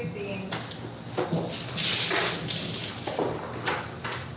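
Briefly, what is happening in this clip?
Mahjong tiles being shuffled by hand on the table between hands.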